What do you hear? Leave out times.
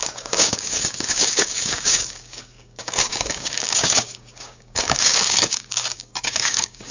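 Plastic wrapping and foil card packs crinkling and tearing in irregular bursts as a box of Upper Deck Trilogy hockey cards is unwrapped and its packs are taken out.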